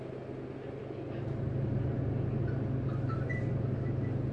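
Diesel bus engines running, a steady low drone that grows louder about one and a half seconds in, with a few faint high chirps near the middle.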